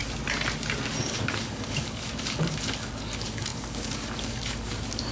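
Water dripping and lightly splashing off a wet kitten held just above shallow bathwater: scattered small drips and pats at an uneven pace.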